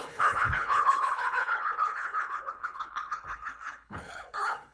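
A person laughing hard in a high pitch: one long stretch of laughter lasting about four seconds, then a few short bursts of laughter near the end.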